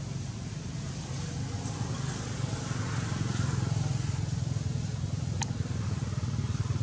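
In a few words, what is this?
traffic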